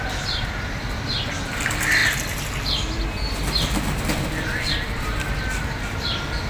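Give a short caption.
Pigeons beating their wings while bathing in a shallow basin of water.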